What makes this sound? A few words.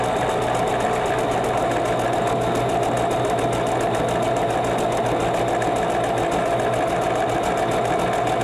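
sewing machine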